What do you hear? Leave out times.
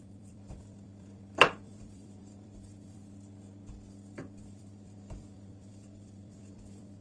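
Wooden rolling pin rolling out dough on a tabletop: scattered soft knocks and taps.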